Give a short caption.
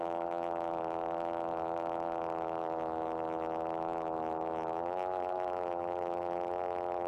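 Two-stroke chainsaw in a chainsaw mill running at full throttle while ripping lengthwise through a red cedar log to cut a plank. The engine note holds steady but sags briefly and recovers several times under the load of the cut.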